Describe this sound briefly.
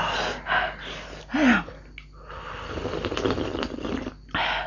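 Mouth sounds of eating hot momos and soup: repeated breathy gasps and slurps, with a few short hums in between.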